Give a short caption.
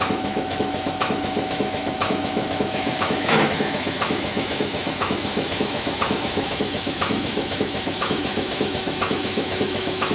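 Robotic milking machine running: a steady air hiss that swells and fades, over a steady hum and an even rhythm of sharp clicks.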